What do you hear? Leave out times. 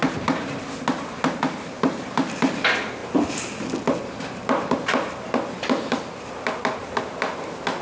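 Chalk writing on a classroom chalkboard.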